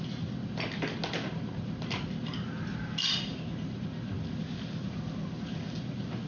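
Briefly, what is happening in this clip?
Wooden toy blocks clacking against one another and against a plastic storage bin as they are handled.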